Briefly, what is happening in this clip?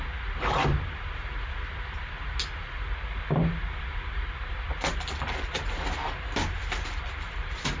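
Plastic shrink wrap being peeled off a cardboard trading-card box and the box being slid open by gloved hands: irregular crinkles, rustles and short cardboard scrapes.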